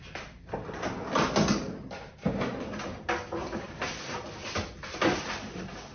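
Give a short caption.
A series of irregular knocks, clatters and rustles from things being handled in a kitchen, with no steady sound between them.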